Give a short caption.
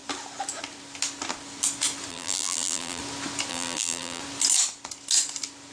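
Scattered small clicks and taps from hands handling and adjusting a Kodak Retina IIC folding rangefinder camera, over a faint steady hum.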